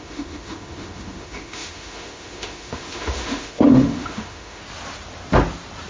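Light clicks and rubbing of a Torx key and small screws being handled on the plastic housing of a DeVilbiss oxygen-concentrator rotary valve. A louder knock with a short ring comes about three and a half seconds in, and a sharp tap follows about a second and a half later.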